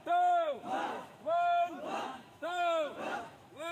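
A man shouting a drill count in long, drawn-out calls about once a second, each answered by a group of men shouting back in unison while they exercise.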